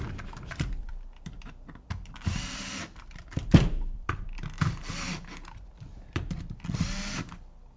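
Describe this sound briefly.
Screws being driven back into a paintball pistol's shell with a small power screwdriver.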